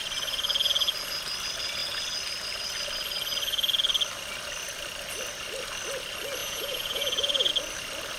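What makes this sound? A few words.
insects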